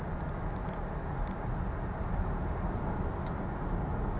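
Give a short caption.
Cabin noise inside a 2014 Jeep Grand Cherokee accelerating on the road: a steady low engine and tyre rumble, with faint rising engine tones as it picks up speed.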